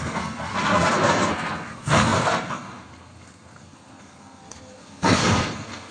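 An excavator crashing down a rocky slope with tumbling rock: a loud rumble, with a sharp crash about two seconds in and another about five seconds in, then dying away.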